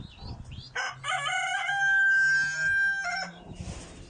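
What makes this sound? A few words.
chickens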